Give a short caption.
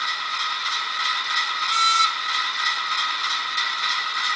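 Hornby class 08 diesel shunter model's DCC sound decoder playing its recorded diesel engine sound through a small onboard speaker: a thin, tinny, clattering engine note with no bass.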